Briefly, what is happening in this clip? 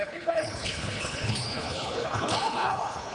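A basketball being dribbled and bounced on a hardwood court, with players' voices calling out, in a large indoor sports hall.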